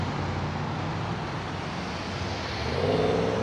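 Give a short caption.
Road traffic on a multi-lane street: cars and pickup trucks driving past steadily.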